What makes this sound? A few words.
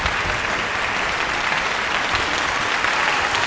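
audience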